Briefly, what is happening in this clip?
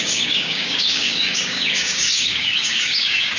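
A flock of Java finches (Java sparrows) chirping continuously, a dense chorus of short, high calls, with bursts of wing flapping.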